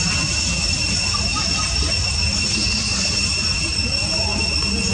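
A steady, unbroken high-pitched insect chorus drones over a faint low rumble.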